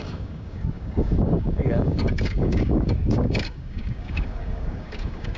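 Wind buffeting the microphone, a steady low rumble, with indistinct voices in between.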